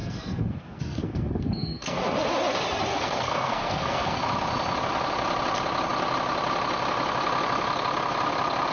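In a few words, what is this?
diesel engine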